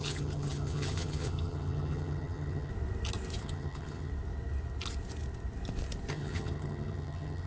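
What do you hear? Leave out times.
Steady low rumble with scattered small clicks and crackles of handling: a plastic squeeze bottle of dye being squeezed onto bound fabric and moved about by rubber-gloved hands.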